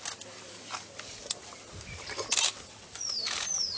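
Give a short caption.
Birds chirping.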